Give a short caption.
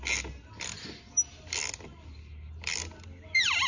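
A string of irregular mechanical clicks and clacks from hand work in a car's cabin.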